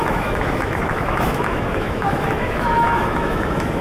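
Baseball stadium crowd ambience: a steady hubbub of many spectators with scattered individual voices.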